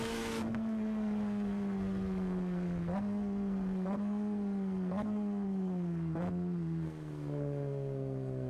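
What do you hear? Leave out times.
Ferrari F8 Tributo's twin-turbo V8 heard from inside the cabin on a launch-control run. The engine note climbs hard through five quick upshifts.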